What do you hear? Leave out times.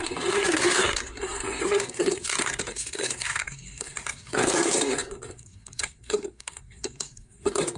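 Thin plates of dry soap snapped and crushed between the fingers.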